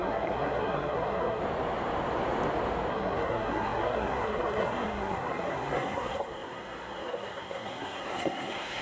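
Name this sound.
electric train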